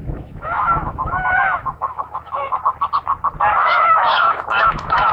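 A flock of geese honking, with many short calls overlapping in a continuous chorus.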